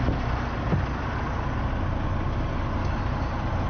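Semi-truck's diesel engine idling steadily, with a light knock about a second in.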